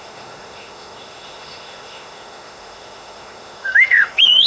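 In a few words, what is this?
bird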